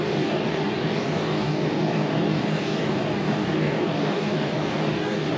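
Brazing torch flame hissing steadily as it heats a copper refrigerant line for brazing, over a steady low hum.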